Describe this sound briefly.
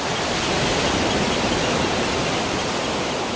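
Ocean surf washing up the beach, a steady rush that swells and fades several times as waves break.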